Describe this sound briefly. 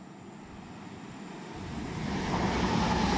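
ÖBB passenger train of coaches with a red electric locomotive passing through the station without stopping.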